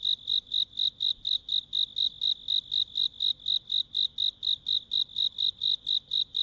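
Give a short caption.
A cricket chirping steadily.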